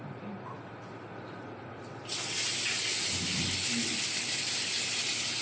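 Water running from a newly fitted Jaguar wall mixer's spout, coming on suddenly about one and a half seconds in and then gushing steadily onto the tiled floor.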